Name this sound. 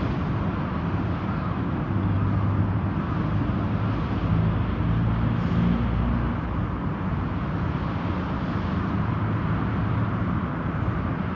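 ambience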